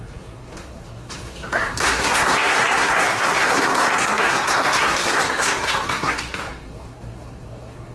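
Audience applauding: scattered claps start about one and a half seconds in, swell into full applause that lasts about five seconds, then die away.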